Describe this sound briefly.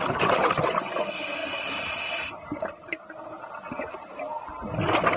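Scuba diver breathing underwater through a regulator: two long gurgling rushes of exhaled bubbles.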